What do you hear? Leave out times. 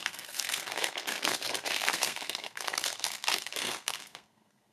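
Clear plastic pouch crinkling as it is handled and a small plastic connector is pulled out of it.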